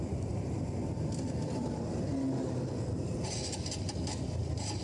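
TVS Metro Plus 110 cc motorcycle ridden along a road, heard from a helmet-mounted microphone: a steady rumble of wind and engine, with a few brief ticks and rattles near the end.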